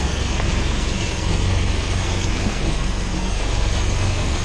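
Fishing boat's engine running steadily while trolling, a low drone under the rushing wash of the wake and wind.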